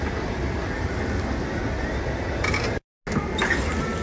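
Steady airliner cabin noise: a constant low rumble and air hiss from the aircraft's engines and air system, cut off for a split second by a sudden gap of silence about three seconds in.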